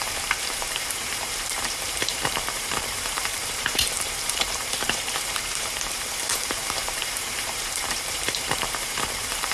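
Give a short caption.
An egg frying in a pan: a steady sizzle with sharp pops and crackles at irregular intervals, a few of them much louder.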